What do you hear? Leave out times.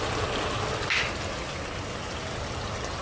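Tomato sauce with salt cod simmering in a frying pan, a steady bubbling hiss.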